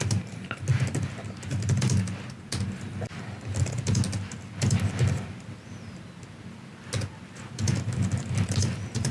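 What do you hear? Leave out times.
Computer keyboard being typed on in short bursts of keystrokes, with brief pauses between the bursts.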